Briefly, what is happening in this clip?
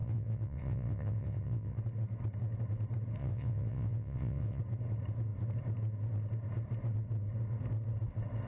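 Riding a bicycle through wet city traffic, heard through a handlebar-mounted GoPro Hero 2: a steady loud low hum and rumble of road and wind noise with passing motor vehicles.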